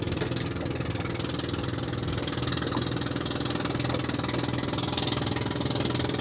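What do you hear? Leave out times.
Small boat's motor running steadily at low speed, a constant low hum.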